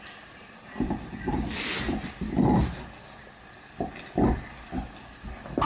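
Dog gnawing on a chew bone: irregular spells of chewing and grinding, one stretch in the first half and a shorter, sharper run near the end, with a pause between them.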